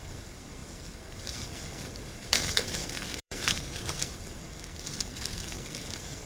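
Coatis foraging and climbing, faint crackling and rustling in dry leaf litter, with a cluster of louder crackles a few seconds in and a momentary cutout of all sound. A faint steady high tone sits underneath.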